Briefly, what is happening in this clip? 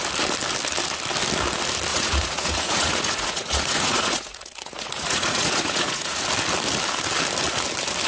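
Polythene bag of baby spinach being squeezed and handled, with a dense, continuous crinkling and crackling of the thin plastic.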